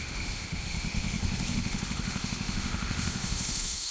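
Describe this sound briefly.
Wind buffeting the microphone.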